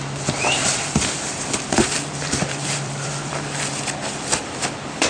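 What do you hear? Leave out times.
Scattered knocks and thumps over a steady low hum.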